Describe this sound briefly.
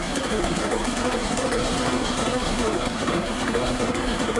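ČD class 749 diesel locomotive's V12 diesel engine idling at close range, a loud, steady hum.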